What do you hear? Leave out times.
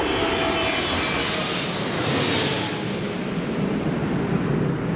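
Boeing 747-400 Freighter with four Rolls-Royce RB211-524 turbofans on final approach, passing low overhead: a steady jet roar with faint whining tones that slowly fall in pitch.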